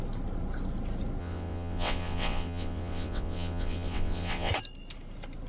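Steady low hum inside a parked car, with a few faint clicks and one sharp click about four and a half seconds in, after which the hum suddenly drops and slowly comes back.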